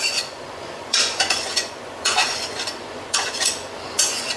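Spatula scraping chicken curry out of a pan and knocking against the pan and the rim of a steel pot of rice. About nine short, sharp clinks and scrapes come in small clusters, roughly one every half second to a second.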